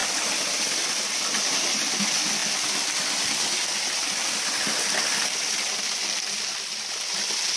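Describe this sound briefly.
Small waterfall pouring off a rock ledge into a shallow stony pool: a loud, steady rush and splash of falling water.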